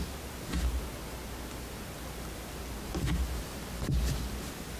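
Handling noise from embroidery work: four soft knocks and thuds as the embroidery hoop and fabric are gripped and moved, the loudest about four seconds in, with faint rustling over a steady background hiss.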